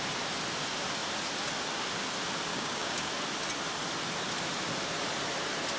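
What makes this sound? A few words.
rain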